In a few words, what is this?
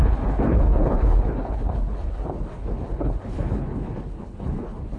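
rumble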